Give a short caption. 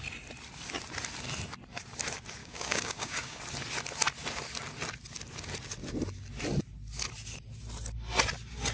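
Zip-lock plastic bag crinkling and rustling as foam-board 3D puzzle pieces and sheets are handled and pulled out of it, with many irregular light clicks and scrapes.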